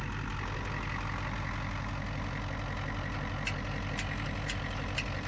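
Ford 6.9 IDI V8 diesel idling steadily. From about halfway through, a sharp click repeats about twice a second.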